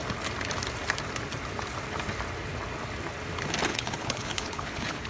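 A pot of seafood-boil broth at a rolling boil, bubbling and popping with many small crackles. There are some louder splashes about three and a half seconds in as raw shrimp drop into the pot.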